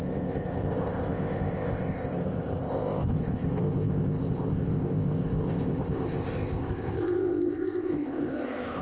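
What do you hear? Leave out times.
Suzuki GSX-R600 inline-four engine at full throttle.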